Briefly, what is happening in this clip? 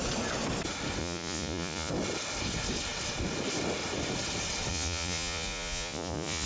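Narrow-gauge NGG16 Garratt steam locomotive standing with steam hissing steadily, with uneven low rumbles underneath.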